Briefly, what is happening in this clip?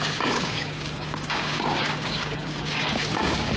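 Tennis rally on a clay court.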